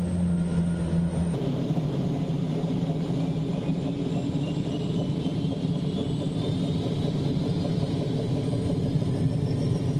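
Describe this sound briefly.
OH-58 Kiowa Warrior helicopter starting up: its turboshaft engine whines and keeps rising in pitch as it spools up, with the rotor's low beat building underneath.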